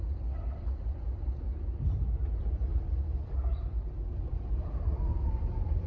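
A steady low rumble with a few faint clicks and knocks.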